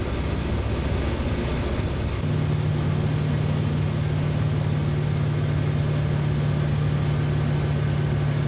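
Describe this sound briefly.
Remos GX light aircraft's Rotax 912 engine and propeller droning steadily, heard inside the cockpit.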